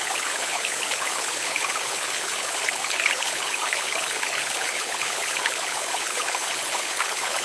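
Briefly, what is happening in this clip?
Small stream flowing over rocks in a little cascade into a shallow pool: a steady rush of water with many small splashes and bubbling.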